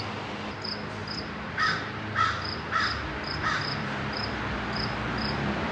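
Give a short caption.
An animal chirping steadily.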